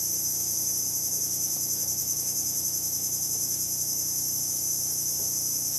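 Steady, high-pitched chorus of insects, unbroken throughout.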